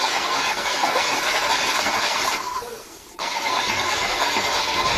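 Hard plastic toy truck wheels rolling over rough, gritty asphalt: a loud, steady grinding rattle that fades and stops for under a second about three seconds in, then starts again.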